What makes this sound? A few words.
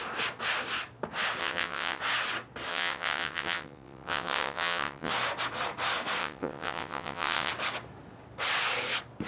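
sanding block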